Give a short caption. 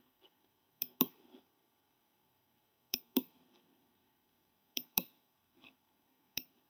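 Computer mouse button clicking in quick press-and-release pairs.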